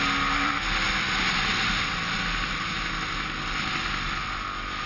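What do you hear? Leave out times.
Honda CRF450R dirt bike's single-cylinder four-stroke engine running hard, its revs rising and falling as the rider accelerates and eases off, with heavy wind noise over the helmet-mounted microphone.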